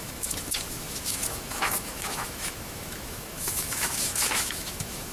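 Sheets of paper rustling and sliding as they are handled and swapped on a tabletop, with a few faint clicks.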